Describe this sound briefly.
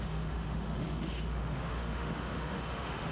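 Passenger train carriage heard from inside: a steady low drone with running rumble and light rattles.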